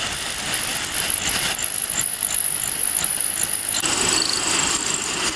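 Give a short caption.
Metalworking workshop sounds in several short takes.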